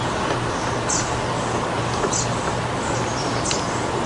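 Hand-cranked chainsaw-chain rivet spinner turning slowly as it peens a repair-link rivet, with a faint high squeak about once every second and a bit, one for each turn of the crank.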